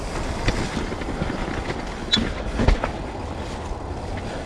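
Mountain bike rolling down a wet, muddy dirt trail: a steady rumble of tyres on the trail, with a few sharp knocks and rattles from the bike.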